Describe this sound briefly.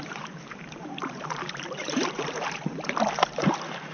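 Kayak paddle dipping in calm lake water: small, irregular splashes and drips.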